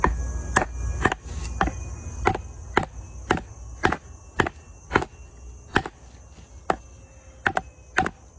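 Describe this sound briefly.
Wooden baton hammering the spine of an LT Wright Forest Trail knife in A2 steel, driving the blade down through a log.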